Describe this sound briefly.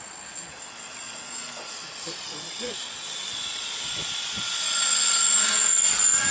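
Boeing P-26A Peashooter RC model plane in flight.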